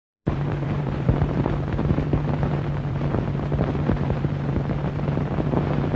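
Soundtrack noise of an old film running over its countdown leader: a steady low hum under hiss, with irregular crackles and pops. It cuts in suddenly about half a second in.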